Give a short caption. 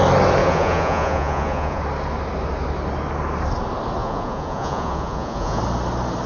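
City bus passing close by.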